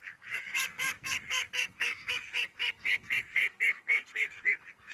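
Waterfowl calling: a fast run of repeated calls, about four a second, that stops shortly before the end.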